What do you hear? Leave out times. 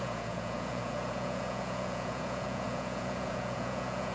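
JCB backhoe loader's diesel engine running steadily at working speed.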